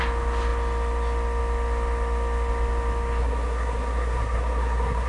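A steady low hum with a few fixed higher tones, even and unchanging throughout.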